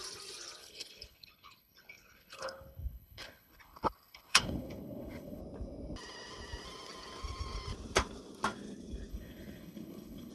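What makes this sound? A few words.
camp stove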